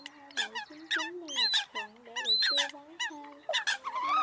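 Eurasian coots calling: a quick run of short, nasal, honking notes, several a second and some overlapping, with a longer call near the end. It is a recording of the kind played as a lure for night net-trapping of migrating birds.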